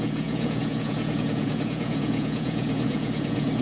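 Sewing machine running a seam: the motor hums under a fast, even ticking of the needle, with a brief pause about one and a half seconds in before it picks up again.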